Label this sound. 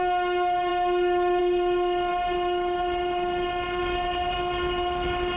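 train horn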